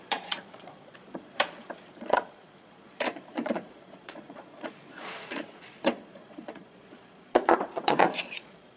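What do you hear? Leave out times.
Irregular metal clicks and clanks of an adjustable wrench and a screwdriver on a washing machine's clutch pulley as the nut on its shaft is turned loose.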